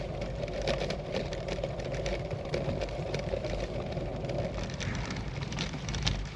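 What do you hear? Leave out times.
Specialized Tarmac SL7 road bike rolling along, with a steady rumble and a dense clatter of rattles and knocks through the frame and handlebar.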